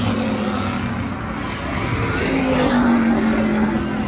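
Pickup-style race trucks running hard around a paved oval, their engines loud and continuous. About two and a half seconds in, one engine's note slides steadily down in pitch.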